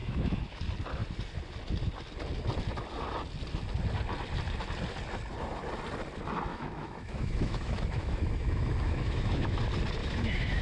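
Wind rushing over the microphone of a mountain bike descending a rough, grassy dirt trail, with the rumble and rattle of the bike over the bumps. It gets louder a little past halfway through as the bike speeds up.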